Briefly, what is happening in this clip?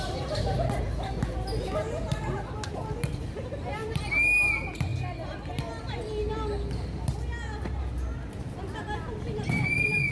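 Volleyball being played on a hard outdoor court: a string of sharp slaps of hands striking the ball and the ball hitting the ground, spread through the rally, with players' voices calling and a few short high tones.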